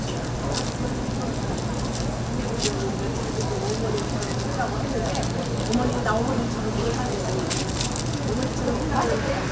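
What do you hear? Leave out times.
Deep-frying oil crackling.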